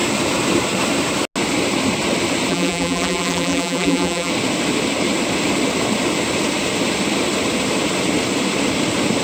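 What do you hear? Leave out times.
Water gushing out of a concrete outlet pipe into an irrigation channel, a steady rushing and churning.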